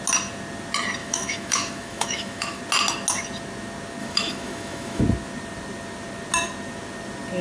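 A metal spoon clinking against a small bowl as shredded carrots are scraped out of it into a large mixing bowl: a quick run of sharp clinks in the first few seconds, then one more clink later. A single dull thump a little after five seconds.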